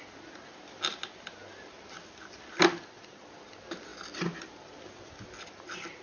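A handful of light clicks and taps from small metal hand tools working on a circuit board while ICs are being desoldered, the sharpest one about two and a half seconds in.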